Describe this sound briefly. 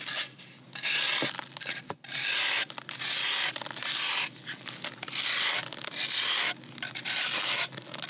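Serrated bread knife scraped again and again across a slab of dry red dirt, rasping off crumbs.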